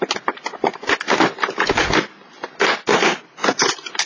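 Cardboard door of a chocolate advent calendar being picked and torn open with the fingers, giving a quick, irregular run of sharp clicks, crackles and scraping rustles.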